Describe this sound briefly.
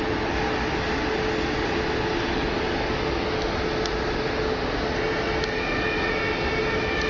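Standing ICE 2 high-speed train with its on-board equipment running: a steady hum with a constant low tone.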